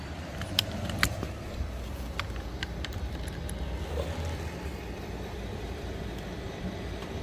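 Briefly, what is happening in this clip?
Low rumble of a Rolls-Royce Dawn, with its twin-turbo V12, rolling slowly up and stopping.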